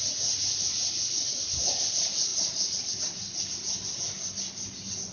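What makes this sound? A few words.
board wiping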